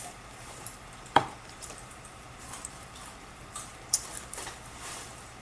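A plastic cup set down on a desk makes one sharp knock about a second in. A lighter tap follows a few seconds later, with a few faint clicks, over a steady low hum.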